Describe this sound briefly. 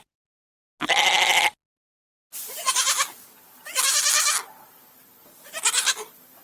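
Goats bleating: about ten short bleats one after another, with brief silences between them.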